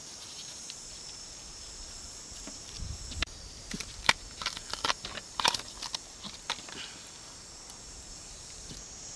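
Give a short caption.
A machete chopping and trimming bamboo shoots on a split-bamboo table, with the husks being peeled.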